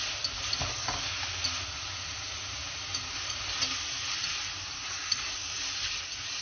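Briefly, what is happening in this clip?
Beef slices and prawns sizzling in oil in a stainless steel pot while being stir-fried with wooden chopsticks, which click against the metal.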